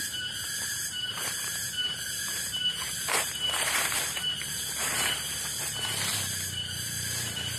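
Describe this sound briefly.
Tropical forest ambience: insects calling in a steady chorus.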